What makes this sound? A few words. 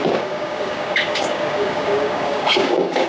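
air conditioner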